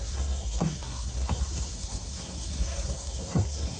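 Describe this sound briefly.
Steady high-pitched chorus of insects buzzing outdoors, with a low rumble underneath and faint scattered taps of footsteps on the bridge deck.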